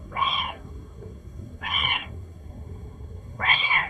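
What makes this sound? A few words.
kitten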